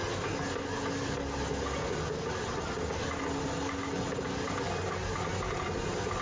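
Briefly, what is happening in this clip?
Bowl-lift stand mixer running steadily at medium speed, kneading sweet bread dough: a constant motor hum with light, irregular ticking.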